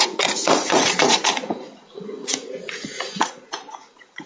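Handling noise: a quick run of clicks and rustles for about two seconds, then a few scattered clicks, from a hand rubbing and gripping the recording camera close to its microphone.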